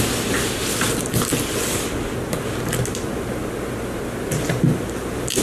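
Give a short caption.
Large cardboard box being handled and turned on a wooden tabletop: scattered light scrapes, rustles and clicks.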